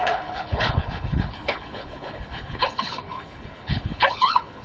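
Dog panting close by, with scattered small ticks and a few soft low thumps.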